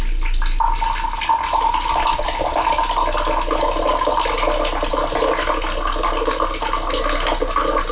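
Water pouring in a thin stream from a bottle into a glass, a steady splashing trickle that becomes fuller about half a second in.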